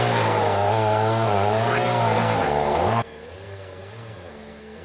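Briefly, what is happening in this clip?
Two-stroke chainsaw running at full speed, cutting through a fallen tree trunk.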